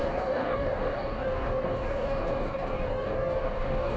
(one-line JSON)
{"title": "Taipei, Taiwan - Take the MRT", "date": "2012-12-07 17:00:00", "latitude": "25.02", "longitude": "121.52", "altitude": "14", "timezone": "Asia/Taipei"}